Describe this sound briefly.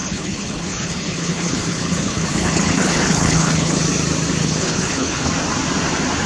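Background motor-vehicle noise.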